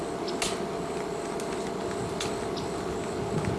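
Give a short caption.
Woodpecker tapping on wood.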